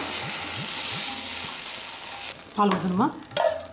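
Ground moong dal and coconut mixture poured into hot ghee in a steel kadai, sizzling with a steady hiss. The sizzle cuts off suddenly about two and a half seconds in, and brief voice sounds follow.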